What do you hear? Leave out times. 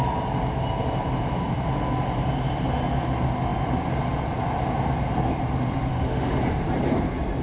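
An SRT Red Line electric commuter train running between stations, heard from inside the carriage: a steady low rumble and hum, with faint higher tones over it.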